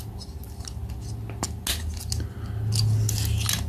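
Small clicks and rubbing of fingers pushing a deep-dish rubber tyre onto the wheel of a Majorette diecast Renault Mégane model car, with one sharp click about two seconds in. Near the end the car is set down on a glass tabletop.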